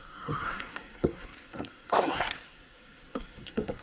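Water splashing and dull knocks as a fish is brought to a landing net beside a plastic kayak: a few short knocks on the hull, and a louder splash about two seconds in.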